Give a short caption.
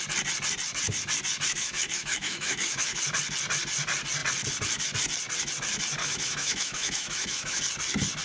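Sandpaper rubbed in rapid back-and-forth strokes along the steel blade of a Sugimoto Japanese chef's knife, sanding off the blade's patina.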